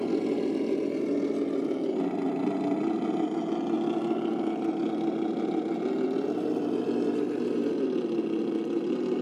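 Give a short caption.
Reely sound module in a 1:10 Traxxas TRX-4 Land Rover Defender crawler playing a simulated engine sound through its small speaker, the revs rising and falling again and again with the throttle.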